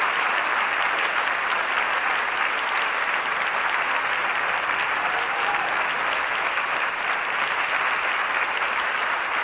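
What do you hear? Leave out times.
Audience applauding steadily with dense, even clapping that eases slightly over the course of it.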